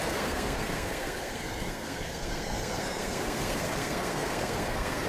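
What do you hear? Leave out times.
Ocean surf sound bed.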